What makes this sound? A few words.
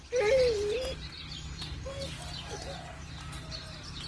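animal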